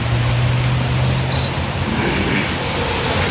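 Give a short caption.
Steady outdoor background noise, an even hiss.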